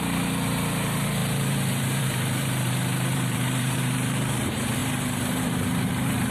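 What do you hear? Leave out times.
Remote-control orchard sprayer running steadily: an engine hum under a continuous airy rush as it blows out pesticide mist.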